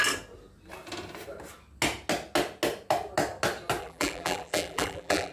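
Aluminium baking pan filled with brownie batter being tapped in a steady run of sharp knocks, about three or four a second, starting about two seconds in, to knock the air bubbles out of the batter. A single thump and a brief scrape come before the tapping.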